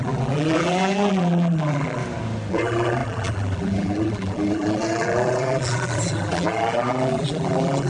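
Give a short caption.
Open-cockpit racing car's engine revving hard on a slalom run.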